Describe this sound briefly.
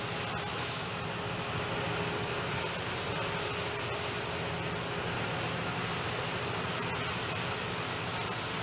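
PALESSE GS12 combine harvester running steadily with its Slovianka UAS-7 stripper header harvesting wheat at low speed.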